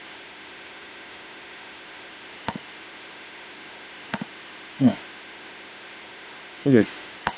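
Computer mouse clicking, three quick double clicks spread over a few seconds against near-silent room tone.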